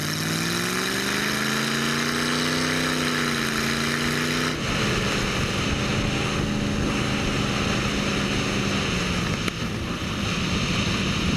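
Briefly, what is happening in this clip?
Big-block Chevy V8 in a lawn mower running steadily.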